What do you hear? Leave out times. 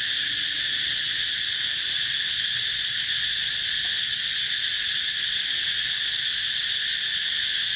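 Steady, high-pitched insect chorus of crickets in the forest.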